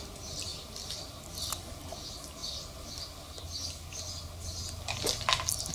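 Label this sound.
bird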